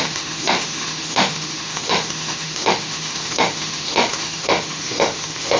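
Pork pieces sizzling steadily in a frying pan, with a knife chopping a raw potato into chunks on a plate: a sharp tap of the blade on the plate about every two-thirds of a second.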